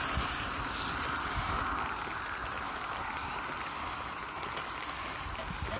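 Steady hiss of rain on a wet street, with irregular low thumps from footsteps and a hand-held camera being carried along.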